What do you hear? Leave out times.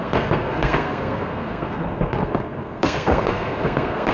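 Water starmine fireworks display going off in a dense, continuous barrage: many sharp bangs of bursting shells over a steady rumble.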